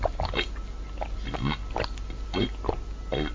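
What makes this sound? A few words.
drinking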